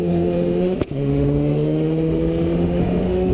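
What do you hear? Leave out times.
Rally car engine pulling hard through the gears, the revs climbing and dropping at each shift again and again.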